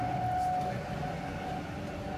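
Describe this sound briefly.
Passenger train running, heard from inside the carriage: a steady low rumble from the wheels and running gear.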